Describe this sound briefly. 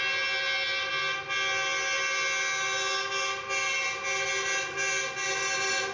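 GE U20C (GEU-20) diesel-electric locomotive sounding its horn almost continuously as it approaches at speed, with a few short breaks.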